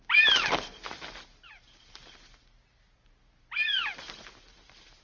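A hawk gives two loud, harsh cries about three seconds apart, each rising then falling in pitch, with a fainter cry between them.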